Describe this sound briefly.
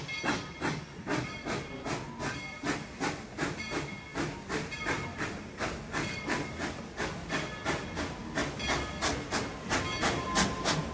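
Steam locomotive working.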